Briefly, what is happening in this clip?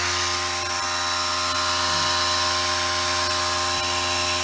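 An electric motor driving a triplex plunger pump (a pressure-washer type pump) runs steadily with a whine.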